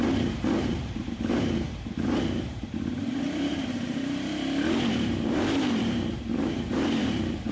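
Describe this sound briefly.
Ducati Monster 795's two-cylinder L-twin engine, breathing through a LeoVince slip-on exhaust, idling and revved in a series of throttle blips.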